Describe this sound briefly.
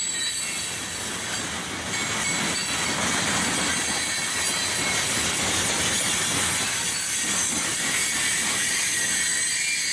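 Freight cars of a mixed manifest train rolling steadily past on steel wheels, with a continuous high-pitched wheel squeal over the noise of wheels on rail.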